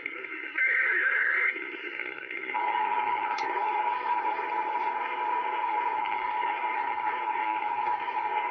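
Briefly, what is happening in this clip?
Emergency Alert System tones played through a Kaito Voyager Pro radio's speaker.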